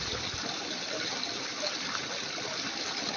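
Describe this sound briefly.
Steady rush of running water, like a stream or pouring water, with a few low bumps.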